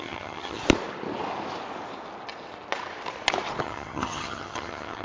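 Ice hockey skates scraping across the ice, broken by sharp cracks of sticks and pucks: a loud crack about a second in, then a cluster of several more between three and four and a half seconds in.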